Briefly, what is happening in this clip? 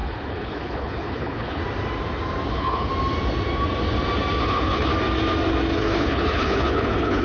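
Airbus A330 twin jet engines spooling up on the takeoff roll: a steady roar growing louder, with a whine rising in pitch as the airliner accelerates down the runway.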